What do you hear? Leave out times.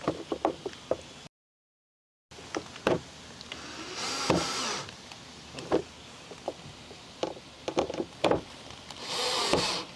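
Plastic raised-bed self-watering tray being screwed down with large screws: irregular clicks and knocks from the screws and plastic parts, with a few longer scraping rustles.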